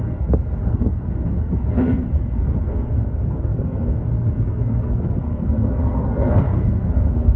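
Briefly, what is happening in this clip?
JR West 321 series electric train running, heard from inside at the front of the car: a steady low rumble under many sharp wheel clicks over the rails.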